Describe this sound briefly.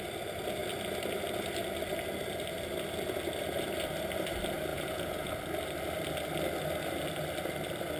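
Sightseeing boat's engine heard underwater: a steady engine drone and hum that slowly grows louder.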